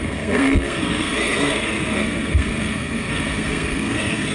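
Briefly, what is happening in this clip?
Dirt bike engine being ridden hard on a motocross track, its pitch rising and falling again and again as the rider revs and shifts through the gears, with frequent low thumps.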